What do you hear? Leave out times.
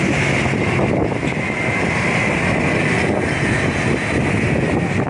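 Street traffic passing, with wind buffeting the microphone.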